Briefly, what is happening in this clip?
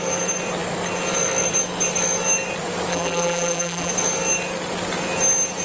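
Reid surface grinder taking a heavy roughing cut on a metal plate. The spindle motor hums steadily under the grinding wheel's ringing screech, which comes and goes as the table carries the work back and forth under the wheel.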